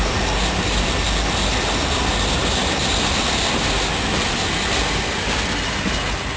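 Florida East Coast Railway freight train passing close by: the diesel locomotives rumble as they pull away, and the freight cars roll past with a steady rumble and clatter of wheels on the rails. The sound eases off slightly near the end.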